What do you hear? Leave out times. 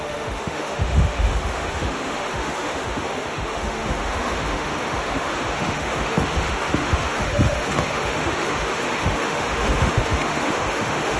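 Wind gusting over the microphone, with irregular low buffeting above a steady rushing hiss. A few sharp clicks are scattered through it.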